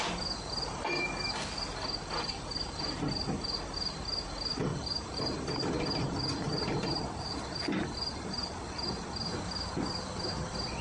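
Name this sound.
insect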